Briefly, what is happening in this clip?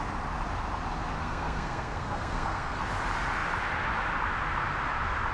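Car driving in city traffic: steady engine and road noise.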